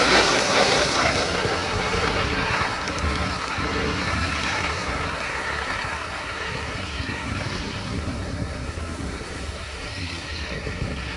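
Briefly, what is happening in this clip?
Diesel engine of a CFR 060-DA (LDE2100) diesel-electric locomotive, a Sulzer 12LDA28, running loud and steady with a deep throb.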